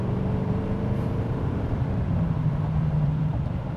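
2017 L5P Duramax 6.6-litre turbo-diesel V8 pulling under throttle, heard from inside the pickup's cab as a steady low drone over road noise, building boost. The drone breaks briefly about halfway through.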